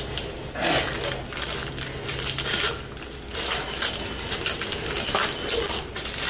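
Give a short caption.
Clear plastic wrap crinkling as hands handle and pull at a wrapped cardboard box, with a few sharper clicks and knocks.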